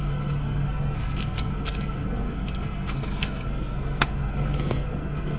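Car idling, heard from inside the cabin as a steady low hum, with a few light clicks and taps of small objects being handled.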